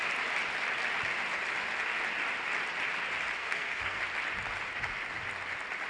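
A large audience applauding steadily, many hands clapping together, the applause easing off slowly toward the end.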